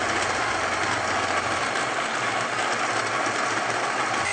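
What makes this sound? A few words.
coffee grinder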